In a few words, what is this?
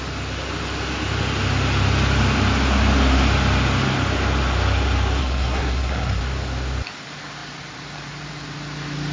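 motor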